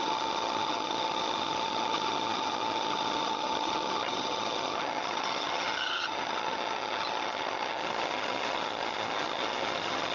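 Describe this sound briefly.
Metal lathe running and cutting a spinning steel disc.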